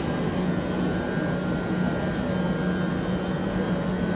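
London Overground Class 378 electric train slowing to a stop alongside the platform: a steady electrical hum over a low rolling rumble, with a high whine that dies away about a third of half a second in.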